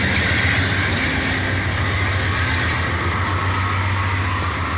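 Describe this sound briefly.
Amtrak GE P42DC diesel locomotive and its passenger cars rolling past.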